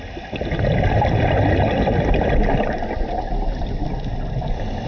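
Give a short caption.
Scuba diver breathing through a regulator underwater.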